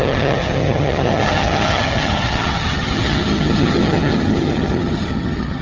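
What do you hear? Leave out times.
Blue Angels F/A-18 Hornet jets at full power on take-off.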